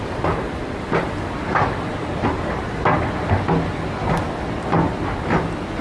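Footsteps of a person walking at a steady pace, about three sharp steps every two seconds, over steady background noise.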